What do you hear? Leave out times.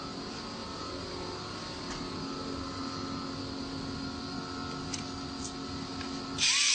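Cordless drill motor running steadily, spinning a paint roller fitted in its chuck.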